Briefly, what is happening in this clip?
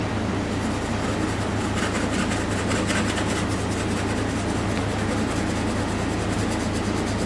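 Graphite pencil shading on drawing paper: a steady soft rubbing and scratching.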